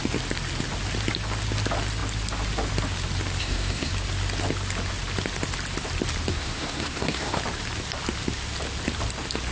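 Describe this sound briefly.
Steady rain falling, with many separate drops ticking close by and a few louder drops now and then.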